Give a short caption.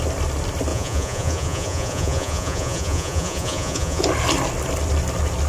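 Chicken wing tips cooking in a thick sauce in a pan, a steady simmering sizzle over a low hum.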